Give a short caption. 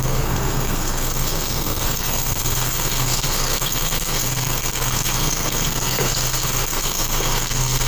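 Spice-coated fish pieces shallow-frying in oil on a cast-iron tawa.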